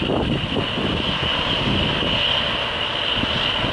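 Scania V8 truck engine running as the truck pulls away across a lot, heard at a distance under a steady high whine. Gusts of wind buffet the microphone in the first second.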